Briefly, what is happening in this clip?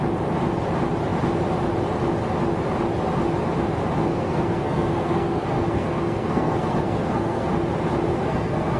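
Steady engine drone of a ship under way, with a constant mid-pitched hum over a rushing noise.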